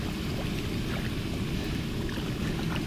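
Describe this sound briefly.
Steady low wind rumble on the microphone over water lapping, with a few small splashes from a flathead catfish held by the tail in the shallows.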